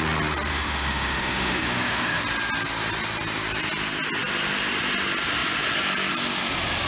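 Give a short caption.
Pratt & Whitney Canada PT6A-28 turboprop running on the ground with its cowlings off, turning its propeller: a steady high turbine whine over the propeller's beat.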